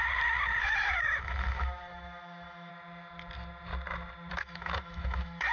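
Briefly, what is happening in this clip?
An electric RC buggy's motor whining from an onboard camera as it drives over rough grass.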